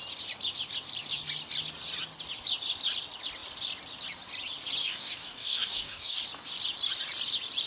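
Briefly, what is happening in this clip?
A flock of house sparrows chirping: many short, high chirps overlapping in a continuous chatter.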